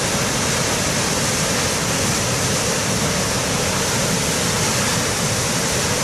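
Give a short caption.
Reekie Linn waterfall in spate: a steady, loud rush of heavy brown floodwater pouring through a rocky gorge.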